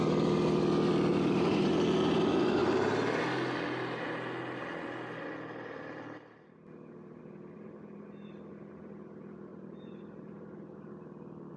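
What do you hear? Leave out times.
Scale RC crawler's onboard engine-sound unit playing a simulated engine note at a steady pitch.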